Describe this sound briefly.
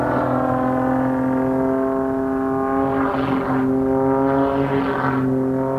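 Pitts S-1-11B Super Stinker aerobatic biplane, its Lycoming six-cylinder engine and propeller droning overhead.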